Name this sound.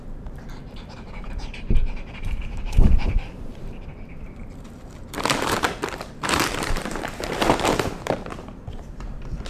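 raccoon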